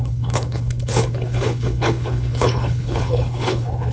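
A person biting into and chewing crisp garlic bread close to the microphone, with scattered small crunches and crackles. A steady low hum runs underneath.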